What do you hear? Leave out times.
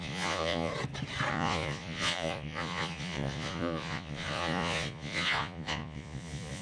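Long metal spoon stirring semolina batter in a large iron karahi, scraping and sloshing in repeated uneven strokes, with a steady low hum underneath.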